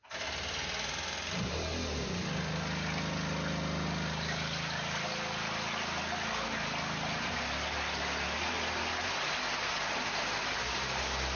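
Milwaukee cordless drill motor, run straight from the armature with its gearbox removed, spinning a 3D-printed jet-drive impeller underwater: a steady motor hum with hissing, churning water as the pump shoots a jet across the tub. It starts about half a second in and grows louder near the end.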